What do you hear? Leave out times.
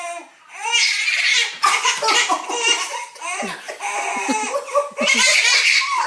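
A baby laughing hard in a giggle fit: high-pitched giggles and belly laughs in long, repeated bursts.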